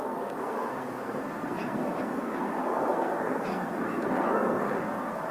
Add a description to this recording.
Recording made at 22:00 using a shotgun microphone, cloudy, a lot of planes flying over head in various directions (Too and from Heathrow airport?) It has been raining all day, but now its calmer but there are still grey clouds above.